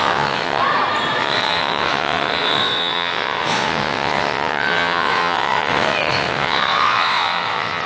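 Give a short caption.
The din of a large tournament hall full of volleyball courts: many players and spectators shouting and talking at once. Through it come repeated slaps and thuds of volleyballs on hands and the hardwood floor, and short high squeaks from shoes.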